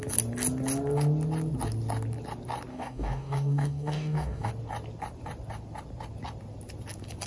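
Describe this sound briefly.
Pet rabbit eating lettuce: a quick, steady run of crisp crunching chews.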